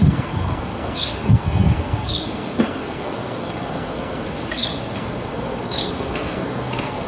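A small bird chirping outdoors: short high chirps repeated about once a second, with a few soft low rustles in the first two seconds.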